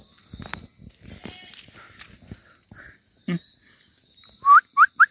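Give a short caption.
A goat bleating briefly, with rustling and footfalls in the grass and a steady high insect buzz behind.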